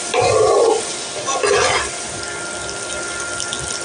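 Wooden spatula stirring whole boiled hog plums through hot oil in a nonstick wok: two short scraping, sloshing strokes about half a second and one and a half seconds in, with the oil sizzling faintly in between.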